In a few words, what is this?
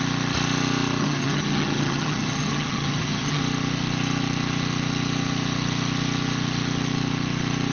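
generator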